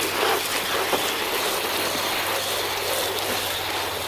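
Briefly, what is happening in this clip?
Water from a hose's watering wand spraying in a shower onto seedling trays and potting soil.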